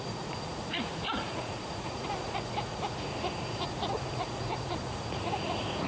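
Puppies yelping twice in play about half a second in, the second yelp the louder, followed by a run of faint short squeaks.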